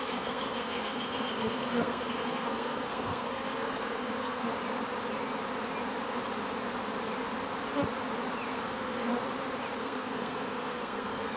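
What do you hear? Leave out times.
A honeybee swarm buzzing as it moves into a wooden Langstroth hive box: a steady, dense hum of many bees flying and crowding at the entrance.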